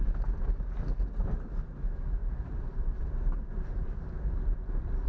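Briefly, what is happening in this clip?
Steady, low engine and road rumble of a moving vehicle, heard from on board.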